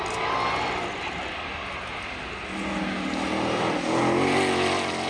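Ford Mustang GTD's 5.2-litre supercharged V8 at full throttle, its engine note rising as it accelerates hard. It grows loudest as the car comes past, about four seconds in.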